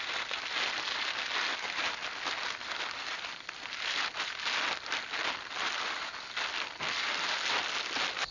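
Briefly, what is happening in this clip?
Wet clay being scooped by hand and dropped into a plastic trash bag, scattered short thuds and rustles over a steady high insect buzz.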